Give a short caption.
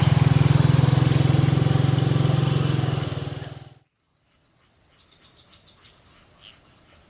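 Small motorcycle engine running steadily while riding, with road noise.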